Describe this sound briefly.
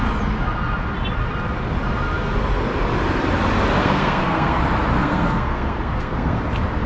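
Steady street traffic noise.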